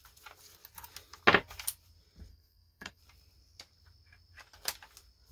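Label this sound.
cordless drill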